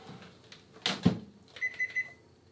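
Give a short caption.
Parchment paper crinkling and a dish being handled with scattered knocks and clicks.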